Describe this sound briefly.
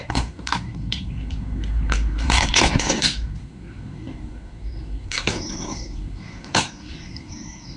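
Plastic snack bag of tortilla chips crinkling as it is handled.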